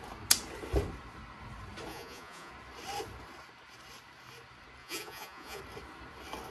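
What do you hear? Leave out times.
Soft rubber rock-crawler tires on an RC crawler truck, faintly scuffing and rubbing on a work mat as the truck is pushed and twisted by hand.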